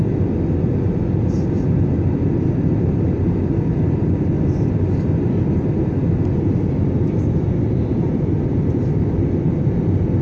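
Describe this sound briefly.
Airliner cabin noise.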